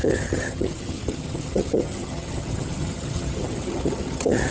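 Marker writing on a whiteboard: faint, scattered taps and strokes of the tip on the board, with a pause in the middle.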